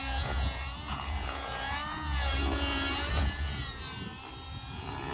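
OS 55 HZ two-stroke glow engine of a Tron Nitron RC nitro helicopter, with a tuned exhaust pipe, running hard in flight, its whine rising and falling in pitch again and again as the helicopter manoeuvres.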